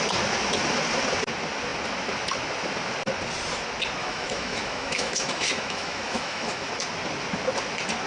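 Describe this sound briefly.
Close-miked chewing and mouth sounds from eating beef curry and rice by hand.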